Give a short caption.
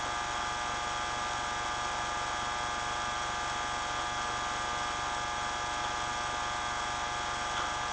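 Steady electrical mains hum and buzz, unchanging throughout, with nothing else heard over it.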